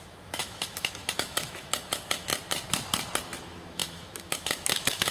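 Paintball markers firing in quick runs of sharp pops, several shots a second, thickest about half a second in and again over the last two seconds.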